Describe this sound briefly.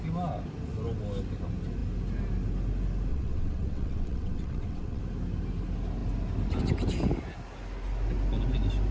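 Engine and road noise heard inside the cab of a Mazda Bongo van driving slowly.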